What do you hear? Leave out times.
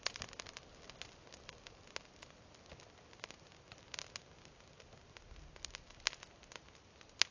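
Fire crackling with sharp, irregular pops inside a raised tripod smoke generator, burning green vegetation to make signal smoke.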